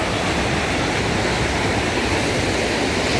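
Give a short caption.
Steady rush of flowing water.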